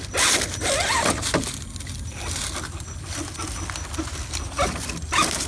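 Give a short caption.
Radio-controlled rock crawler's electric motor and gears whining in short, uneven bursts as it is throttled over rocks, with its tires and chassis scraping and clicking on the stone.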